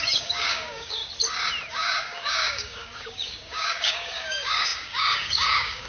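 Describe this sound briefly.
Mixed flock of small parrots (budgerigars, cockatiels, lovebirds) and pigeons chattering and chirping continuously while feeding.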